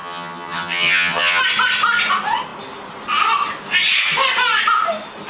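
A baby laughing hard in four bursts, the first and longest about half a second in.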